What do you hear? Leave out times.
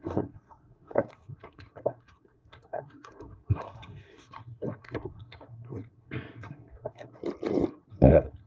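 Eating panta bhat, rice soaked in water, by hand: wet squishing as fingers work the watery rice, chewing, and several longer slurps as the soaking water is drunk from the plate.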